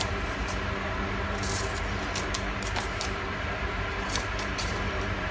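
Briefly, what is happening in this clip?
Scissors snipping a paper label, faint cuts and paper scrapes scattered throughout.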